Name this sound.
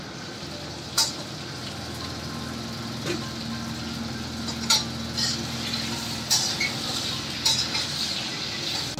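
wok stir-frying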